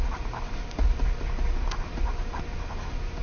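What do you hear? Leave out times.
Light scratching and ticking of a stylus writing by hand on a pen tablet.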